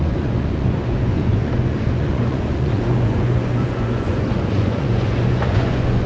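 Car being driven at a steady pace: constant engine and tyre noise with a low, even hum, and a couple of faint ticks late on.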